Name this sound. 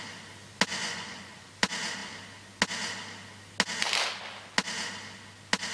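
metronome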